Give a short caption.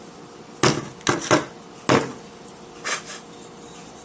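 Electric drill running a 5 mm bit up and down the resistor hole of a 3D printer's hot-end heater block, reaming the hole wider so the heater resistor fits.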